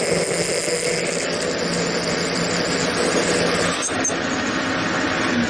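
Metal lathe running while a twist drill in the tailstock drills out the centre hole of a change gear held in a four-jaw chuck: a steady machine drone with the drill cutting metal.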